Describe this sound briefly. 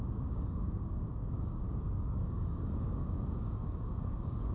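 Steady rush of airflow over the microphone of a hang glider's camera in flight, loud and unbroken, with a steady higher band of tone running through it.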